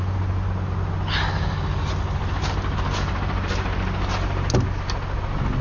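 Heavy truck diesel engine idling steadily. Scattered sharp metallic clicks and knocks, a short hiss of air just over half a second in, and a dull thump near the end.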